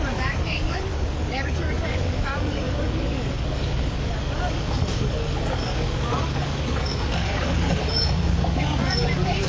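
Steady low rumble of vehicle traffic, with indistinct voices and many short high chirps over it.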